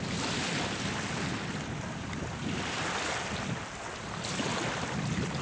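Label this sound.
waves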